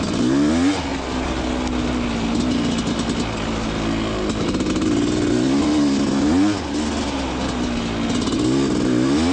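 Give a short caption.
Honda CR500's single-cylinder two-stroke engine under way, revving up and down as the throttle is worked. Its pitch rises and falls many times, with sharp drops and climbs through gear changes.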